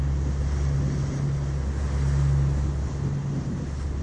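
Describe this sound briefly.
Wind buffeting the microphone in irregular gusts over the steady rush of the sea along the hull of a moving passenger ferry, with a low rumble underneath.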